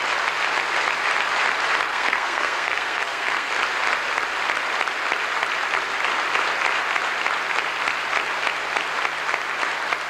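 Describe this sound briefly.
A large hall audience applauding, sustained throughout.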